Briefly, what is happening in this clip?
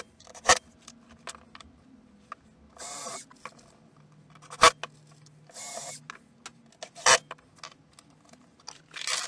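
Bench woodworking sounds.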